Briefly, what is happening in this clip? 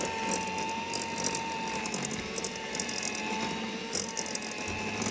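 Electric hand mixer running steadily, its beaters creaming butter and sugar, with a steady motor whine and scattered clicks of the beaters against the bowl.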